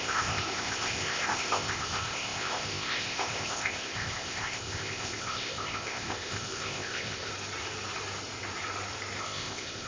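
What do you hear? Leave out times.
Chicken pieces frying in oil in a covered frying pan over a gas burner: a steady sizzling hiss with a few brief pops, over a low steady hum.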